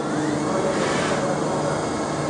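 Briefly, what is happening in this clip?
EBOSA CNC 140 slant-bed CNC lathe running with a steady hum while its turret slide moves.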